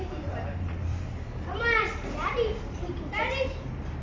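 High-pitched children's voices calling out without clear words, loudest about halfway through and again near the end, over a low steady hum.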